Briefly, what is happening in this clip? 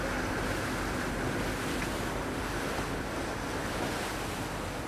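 Sea water rushing and splashing along the hull of a moving tuna line-fishing boat, with wind on the microphone and a steady low hum underneath. The rush swells a couple of times.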